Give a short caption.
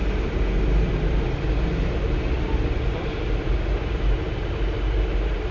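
Steady low rumbling background noise with a faint hiss, unchanging throughout.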